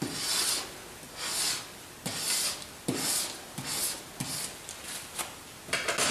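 Palette knife scraping oil paint off a mixing palette to clean it, in a series of short scrapes about one a second, with a louder scrape near the end.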